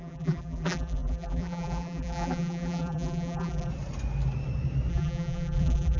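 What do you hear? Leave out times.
Cab interior of a 1988 Mitsubishi Minicab supercharged kei truck.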